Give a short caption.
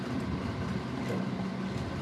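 Merritt sewing machine running as it stitches a seam through fabric, a steady mechanical whirr.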